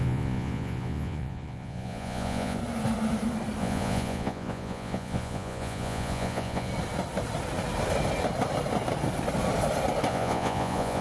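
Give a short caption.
SEPTA Silverliner IV electric multiple-unit commuter trains passing, wheels clattering over the rails.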